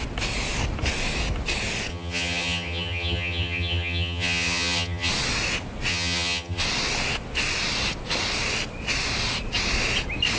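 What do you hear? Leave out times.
Aerosol spray paint cans sprayed in many short hissing bursts, one after another with brief pauses between, laying a camouflage coat over tape stencils.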